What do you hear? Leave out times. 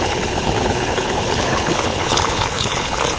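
A pot of tea bubbling as it boils, with a steady, fine bubbling.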